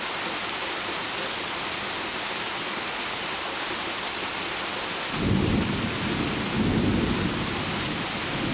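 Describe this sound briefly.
Heavy rain pelting a backyard pond's water surface, along with the splash of a small rock waterfall.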